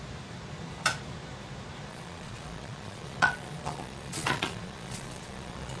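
Kitchen cookware clinking at the stovetop: a few sharp clinks, one about a second in, the loudest about three and a half seconds in with a brief ring, and a quick pair near four and a half seconds, over a steady low hum.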